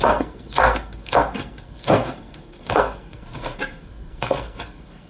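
Chef's knife slicing red chili peppers on a wooden cutting board: slow, even chops, about eight knocks of the blade on the board.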